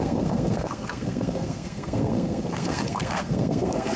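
Wind buffeting the microphone over open water, a rough low rumble, with a few short sharp clicks about three seconds in.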